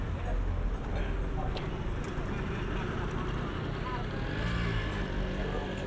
Berlin: Vermessungspunkt Friedelstraße / Maybachufer - Klangvermessung Kreuzkölln ::: 18.07.2012 ::: 23:00
Berlin, Germany, 18 July 2012, 23:00